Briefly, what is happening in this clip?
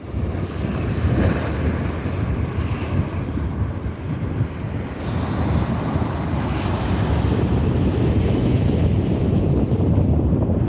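Steady ocean surf washing over a rocky reef shelf, mixed with wind buffeting the microphone as a loud, uneven low rumble.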